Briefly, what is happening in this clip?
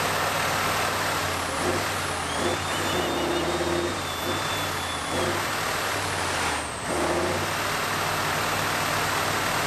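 Tatra 815 6x6 truck's diesel engine revving and labouring under load as it crawls through deep mud, its pitch rising and falling with the throttle and dipping briefly a couple of times. A high whistle rises and falls along with the revs.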